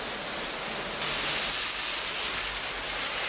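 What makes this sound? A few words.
rain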